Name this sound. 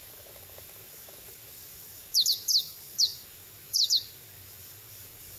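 chirp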